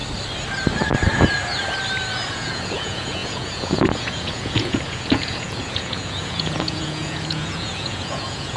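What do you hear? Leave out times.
Outdoor ambience with bird calls now and then and a few sharp knocks.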